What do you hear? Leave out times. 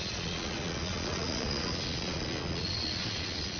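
Double-stack container cars of a long Canadian Pacific intermodal freight train rolling through a sharp curve, their steel wheels squealing against the rails in many high, wavering tones over a steady rumble and clatter.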